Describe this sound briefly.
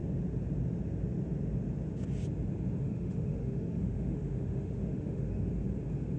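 Steady cabin noise inside an airliner during its climb after takeoff: engine drone and rushing airflow, a low even rumble.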